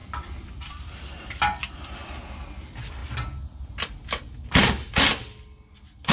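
Metal clinks of a socket and tools being handled, then short bursts of an impact wrench driving in the parking brake drum's center bolt on the transmission tail shaft, two about four and a half seconds in and more near the end. The impact's sound changes as the bolt runs down and tightens.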